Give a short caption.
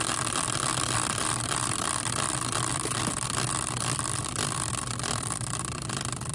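A hand-spun caster-type prize wheel whirring on its axle after a hard spin, slowly fading as it slows down.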